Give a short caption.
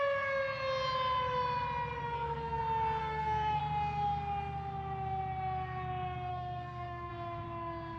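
Federal Signal 2001-130 single-tone rotating electromechanical warning siren sounding a test in a wail.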